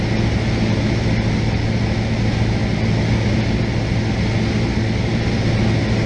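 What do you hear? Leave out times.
Cessna 172 engine and propeller heard from inside the cabin, running with a steady drone.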